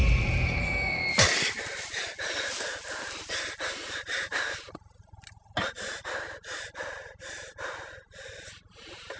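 A loud high tone falls slightly and cuts off abruptly about a second in. Then a man breathes hard in short gasps, the breaths growing fainter.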